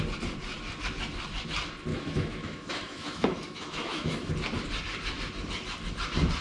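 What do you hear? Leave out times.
A kitchen knife sawing back and forth through a raw salmon fillet to cut it into portions, scraping against the cutting board, with a couple of sharp clicks as the blade meets the board.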